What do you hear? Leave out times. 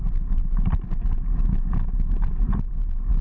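Mountain bike riding a dirt singletrack, heard from a camera carried on the bike or rider: a loud, steady low rumble of wind and tyres on dirt, with constant clicks and knocks as the bike and camera rattle over bumps.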